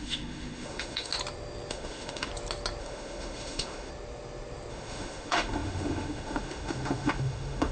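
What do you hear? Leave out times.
Light clicks and taps of wood and metal as the parts of a wooden rebate plane are handled and fitted: the brass depth-adjuster wheel, the steel iron in its mouth and the wooden body.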